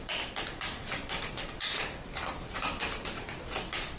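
A deck of playing cards being shuffled by hand: a faint run of irregular flicks and snaps, about three or four a second.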